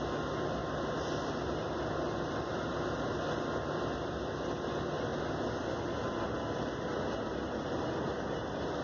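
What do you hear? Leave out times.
CSX diesel-electric locomotive running close by: a steady, loud engine noise with no break, faint tones coming and going within it.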